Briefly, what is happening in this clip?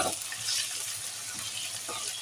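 Potato chunks frying in hot oil in a nonstick wok.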